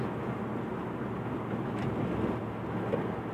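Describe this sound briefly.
Road and engine noise inside a moving car on a highway: a steady rumble with a low hum.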